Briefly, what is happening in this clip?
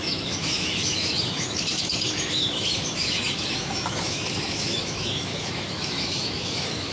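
Water sprinkling from a plastic watering can's rose onto leafy plants and soil, a steady hiss of spray.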